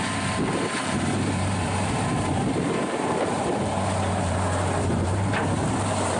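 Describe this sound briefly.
The four-cylinder turbo diesel of a 2008 John Deere 317 skid steer loader running at a steady pitch as the machine drives and turns on gravel.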